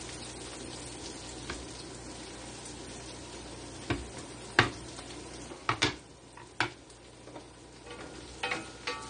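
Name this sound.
frying onions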